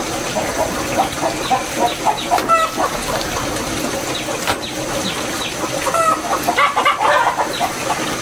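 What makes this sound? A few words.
chicken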